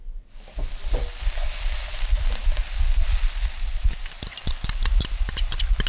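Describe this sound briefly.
Stir-fried pork and vegetables sizzling in a hot pan while being stirred, with many quick clicks and scrapes of the spatula against the pan.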